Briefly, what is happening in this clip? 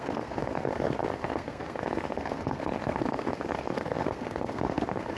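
Heavy rain falling.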